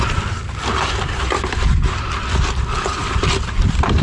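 Ice-covered nylon ratchet-strap webbing being fed by hand into a plastic bucket of salt water: irregular scraping, rustling and knocking handling sounds over a steady low rumble.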